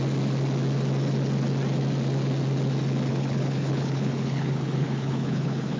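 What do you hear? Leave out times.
Helicopter in flight, heard from inside the cabin: the engine and rotor make a loud, steady drone with a strong low hum.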